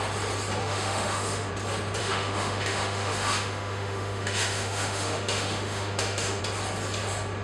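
Pen rubbing and scratching across a touch projection screen's surface while writing, with scattered light taps and clicks, over a steady low hum.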